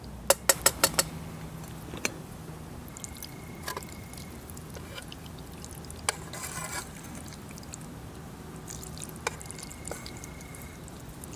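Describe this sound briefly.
Wood campfire crackling.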